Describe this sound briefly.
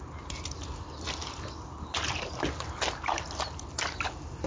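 A quick run of about six sharp small clicks and knocks over a faint outdoor background, the last one the loudest.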